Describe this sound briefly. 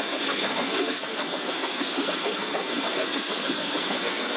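Corn puff snack extrusion line running: steady, dense machine noise with a thin, constant high whine.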